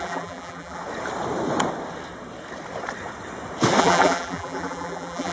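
Surf washing on a sandy beach, a steady rush of water with a louder surge about three and a half seconds in.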